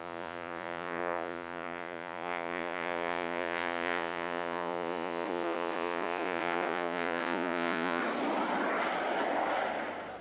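An F-16 fighter's jet engine running on the ground: a loud rushing noise with a faint high whine that grows gradually louder, then cuts off suddenly at the end.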